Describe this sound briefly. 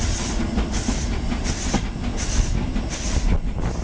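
Austerity 0-6-0 saddle tank steam locomotive working along the line.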